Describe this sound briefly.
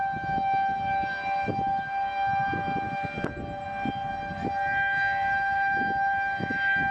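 Federal Signal 2001 electromechanical outdoor warning siren sounding a steady, ear-piercing single tone at full speed during a tornado siren test. Wind buffets the microphone, adding low rumbles underneath.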